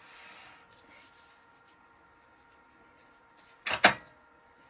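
Two sharp knocks in quick succession about four seconds in, as a small turned wooden lid is handled and fitted back onto the piece on the woodturning lathe.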